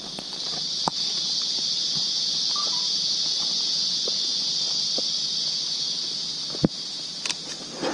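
An insect buzzing steadily at a high pitch, fading out near the end. A few light clicks, with a sharper knock about six and a half seconds in.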